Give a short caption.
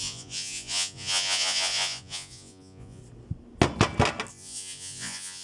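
Kitchen handling sounds.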